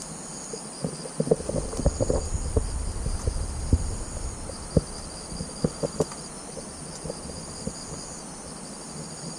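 Insects chirping steadily in the background, with scattered short clicks and knocks between about one and six seconds in.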